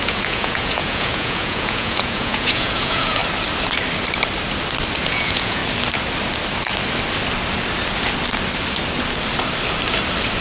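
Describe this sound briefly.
Campfire coals crackling with a steady hiss, with scattered sharp pops and clicks as zucchini slices and cherry tomatoes are set on a wire grill grate.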